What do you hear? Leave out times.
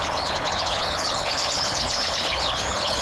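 Outdoor garden ambience.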